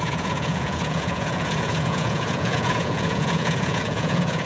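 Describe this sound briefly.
Kubota DC93 combine harvester running steadily as it cuts rice: a continuous diesel engine drone with its header and threshing machinery working, and a thin steady whine above it.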